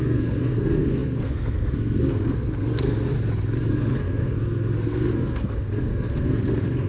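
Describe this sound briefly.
Yamaha Ténéré 700's parallel-twin engine running steadily through a Yoshimura RS-12 slip-on exhaust while riding, with the tyres clattering over loose gravel and rocks.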